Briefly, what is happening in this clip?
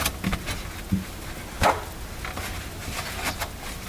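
Hands working against a refrigerator's plastic liner: scattered light taps, clicks and rubbing, with a paper towel brushing the surface.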